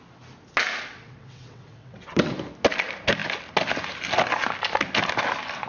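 Dry cereal and peanuts rattling and crunching as a spatula stirs them in a plastic bowl: a dense run of sharp clicks and crackles starting about one and a half seconds in, after a brief rushing noise about half a second in.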